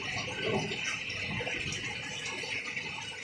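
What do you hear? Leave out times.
Heavy rain falling steadily, splashing into standing water on a flooded street, a constant hiss dotted with small drop ticks.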